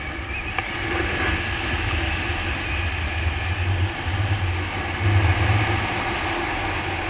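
Airflow buffeting the microphone of a pole-mounted camera during a tandem paraglider flight: a steady, uneven low rumble of wind.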